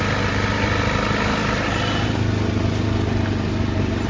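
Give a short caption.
A vehicle's engine running at a steady pitch while it drives along a track, heard from its open load bed with road noise.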